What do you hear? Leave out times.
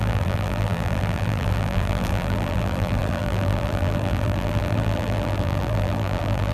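Inside a Wright Scania Solar single-deck bus under way: the diesel engine's steady drone mixed with road noise, and a few light rattles from the body.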